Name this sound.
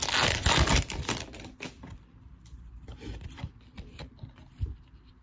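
card pack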